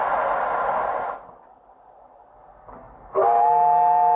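Steam locomotive letting off a loud hiss of steam for about a second. Then, a couple of seconds later, its steam whistle sounds a steady chord of several tones, held on past the end.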